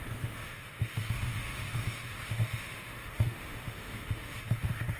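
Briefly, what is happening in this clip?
Skis sliding and scraping over groomed snow, with wind buffeting a GoPro camera's microphone: a steady hiss with uneven low thumps.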